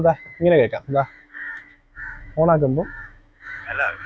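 Crows cawing a few times, with harsh calls that fall in pitch.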